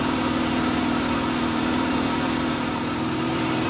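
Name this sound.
hum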